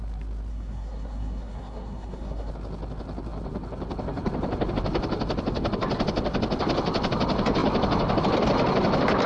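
Green Goddess, a 15-inch-gauge steam locomotive, chuffing at speed, its rapid exhaust beats growing louder as it approaches.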